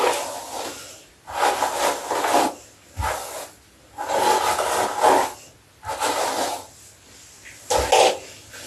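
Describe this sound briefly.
Rubber-gloved hands and a brush rubbing paint through long hair in repeated short strokes.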